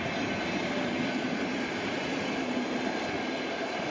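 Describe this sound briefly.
Electric commuter train of old blue subway-type cars passing close by and running away along the track.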